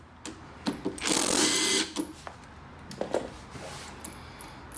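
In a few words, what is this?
impact driver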